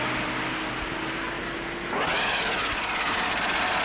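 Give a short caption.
Diesel engines of heavy earth-moving machinery working.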